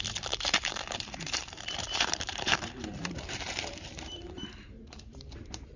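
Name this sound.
card pack wrapper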